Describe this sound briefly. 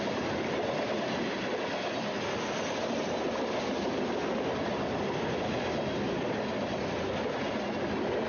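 Freight train cars rolling past on the track, a steady loud rail noise that runs on without a break.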